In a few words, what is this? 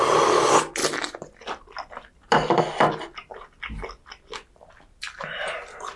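eating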